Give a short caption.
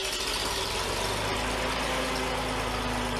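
Oliver OC46 crawler tractor's engine running steadily.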